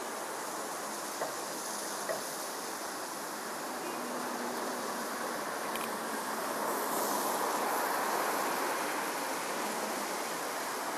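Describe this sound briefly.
Road traffic on a rain-wet street: a steady hiss of car and bus tyres on wet asphalt, swelling a little as vehicles pass.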